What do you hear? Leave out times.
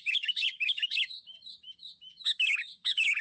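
Sooty-headed bulbul (kutilang) singing persistently: loud, quick, bubbly chirping phrases one after another, with only short pauses between them.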